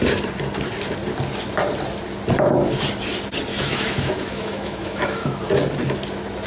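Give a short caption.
Hands rubbing salt into and turning a whole raw chicken on a wooden cutting board, giving a handful of short, faint handling sounds.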